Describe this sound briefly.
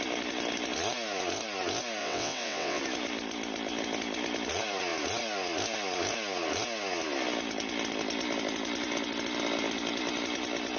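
Farmertec Holzfforma G660 92cc two-stroke chainsaw running in freezing cold after a cold start on factory carb settings.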